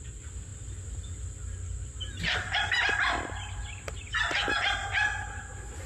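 A bird calling twice, each call about a second long and pitched, with a pause of about a second between them.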